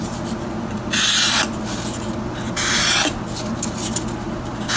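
Three short, dry rubbing scrapes of small balsa wood parts handled and slid against wood.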